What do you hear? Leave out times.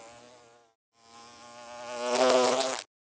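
A bee buzzing in flight, in four separate passes that each swell and fade, the wingbeat pitch wavering.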